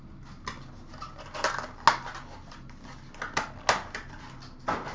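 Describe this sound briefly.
Hands handling a trading-card box and cards, with scattered sharp clicks and taps and short stretches of cardboard and plastic rustling.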